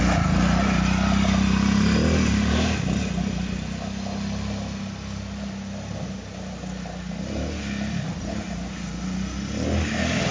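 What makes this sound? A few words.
ATV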